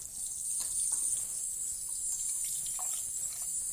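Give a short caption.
Self-closing push tap running water into an Armitage Shanks ceramic washbasin with a steady splashing hiss.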